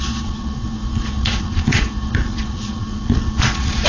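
Diamond painting drill pen pressing resin drills onto the sticky canvas: about six sharp, short taps at uneven intervals, over a faint steady hum.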